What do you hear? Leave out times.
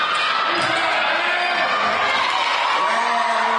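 Game sound from a basketball gym: many indistinct voices from the crowd and players, with a basketball bouncing on the hardwood court.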